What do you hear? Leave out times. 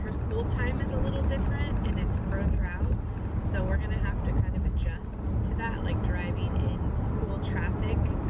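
A woman talking over the steady low rumble of road and engine noise inside a moving car's cabin.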